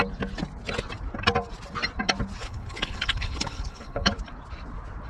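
Metal wheel brace working the wheel bolts of a car wheel: a run of irregular metallic clicks and knocks, some ringing briefly, as the brace is fitted and turned.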